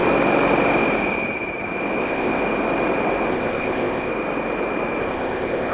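Steady machine-like hum and hiss with a constant high-pitched whine over it, a film soundtrack's ambient effect.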